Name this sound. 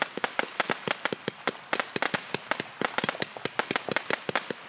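firework cake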